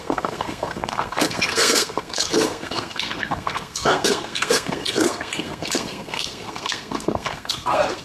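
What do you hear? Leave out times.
Close-miked eating of saucy braised fish: wet chewing, lip smacks and slurps coming in quick, irregular succession.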